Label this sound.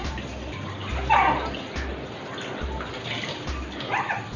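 puppy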